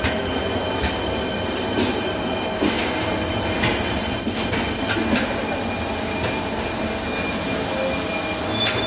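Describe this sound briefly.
ČD class 471 CityElefant electric multiple unit rolling slowly into the platform and braking to a stop: a low running rumble with scattered clicks from the wheels.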